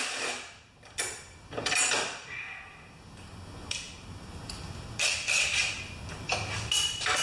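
Short rattling, clinking bursts of a tool working the 7/16 bolt that holds the pull rope on a push mower's handle, with a brief whine about 6.5 seconds in.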